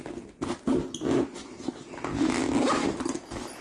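Zipper of a fabric hockey-mask bag being pulled open in a few irregular rasping strokes, the longest near the end, with some rustling of the bag.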